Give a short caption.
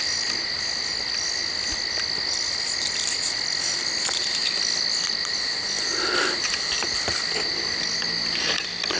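Steady night chorus of frogs and insects, a continuous high-pitched trilling. A few faint sharp clicks are heard.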